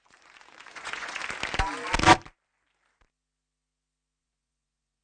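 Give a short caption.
Audience applauding.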